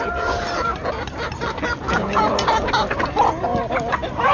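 A flock of chickens clucking as they feed on scraps: many short, overlapping calls, getting busier in the second half.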